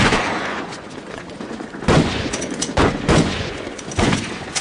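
Battle gunfire: a quick run of shots at the start, then about five single shots spaced irregularly, half a second to a second apart.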